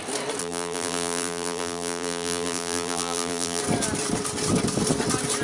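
Chain link fence (jali) making machine running with a steady motor hum. Voices come in over it in the second half.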